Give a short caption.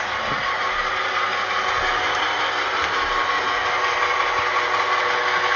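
An iRobot Roomba i7 robot vacuum running on carpet.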